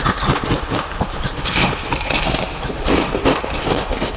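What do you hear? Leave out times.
Close-up crunching of crushed coloured ice being chewed, with a metal spoon scooping through the ice in a plastic jug. The crunches come thick and irregular throughout.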